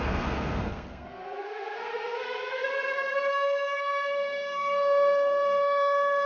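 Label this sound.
siren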